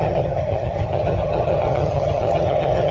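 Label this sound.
train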